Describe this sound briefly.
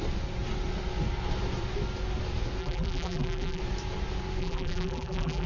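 113 series 0 subseries electric train running at steady speed: a continuous low rumble of the wheels and bogies, with a steady motor whine over it.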